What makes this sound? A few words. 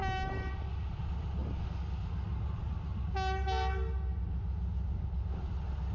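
diesel locomotive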